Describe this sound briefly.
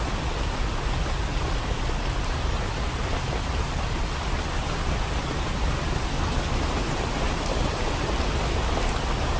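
Steady rushing water noise: an even hiss that does not swell or break over the whole stretch.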